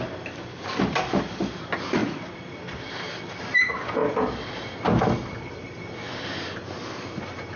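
A string of short clinks and knocks: a knife and fork against a china plate, then a door being opened and a few knocks around three and a half to four and a half seconds in.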